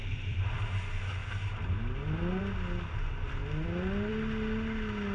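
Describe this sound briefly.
Engine notes of a Nissan 240SX with a turbocharged SR20DET four-cylinder and a Nissan 350Z's V6, heard one after the other while driving. Each revs up, drops back and holds a steady note, with abrupt cuts between clips.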